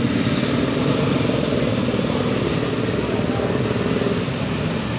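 A motor running steadily: a low drone with a fast, even pulse.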